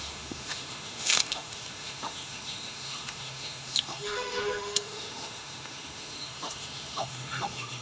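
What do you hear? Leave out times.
Spoons clicking and clinking against clay bowls as two people eat.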